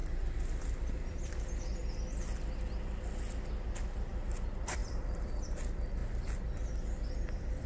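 Outdoor ambience: faint bird chirps over a low steady rumble, with a few sharp clicks.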